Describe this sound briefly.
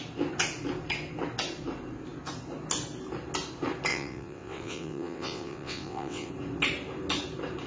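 Close-up chewing.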